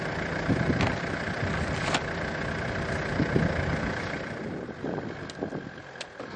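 Mitsubishi Delica van's engine running, then pulling away with the long sawmill trailer in tow; the engine sound grows weaker about two-thirds of the way through, with a few sharp clicks along the way.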